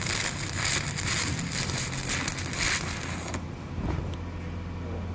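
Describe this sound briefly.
Stick-welding arc burning an aluminum electrode on aluminum plate.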